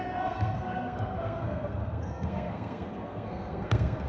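A football thudding on a sports-hall floor during an indoor youth match, echoing in the hall, with one sharp, loud impact just before the end. A long shouted call from a player or spectator rings out over the play in the first second or so.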